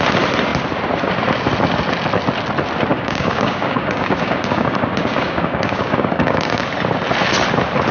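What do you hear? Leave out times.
Many fireworks going off all over a town at once.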